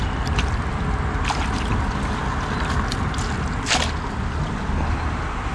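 Small water splashes and drips as a mesh keep net is dipped and shaken at the water's edge, a handful of short sharp ones with the strongest about three and a half seconds in, over a steady low rumble.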